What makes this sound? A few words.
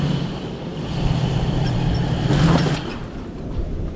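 car engine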